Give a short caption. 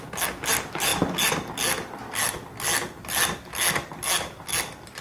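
A hand ratchet with a 17 mm socket backing a lug nut off a wheel axle.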